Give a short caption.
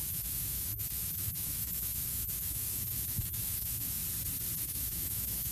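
Steady hiss with a low hum underneath: the background noise of an old lecture recording during a pause between sentences.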